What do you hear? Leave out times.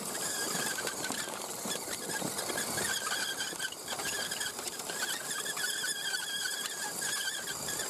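Radio-controlled truck's electric motor and gears whining steadily while it drives, the pitch wavering a little with the throttle, over a rough rolling hiss.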